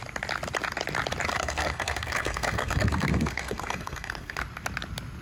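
Applause from a small audience: many separate hand claps that thin out and stop shortly before the end.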